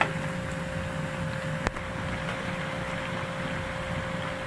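Spring rolls deep-frying in a pan of hot oil, the oil sizzling and bubbling steadily. Two light clicks of metal tongs against the pan, about a quarter-second in and just before two seconds.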